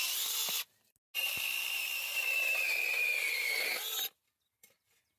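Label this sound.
chainsaw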